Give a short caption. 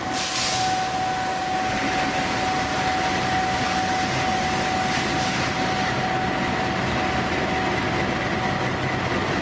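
A diesel-electric locomotive, KAI class CC 206, approaching and drawing close at the head of a short train.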